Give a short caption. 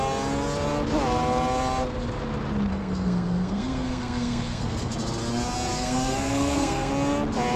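Yamaha Banshee 350's parallel-twin two-stroke engine pulling hard up through the gears, its pitch climbing and snapping back at each shift.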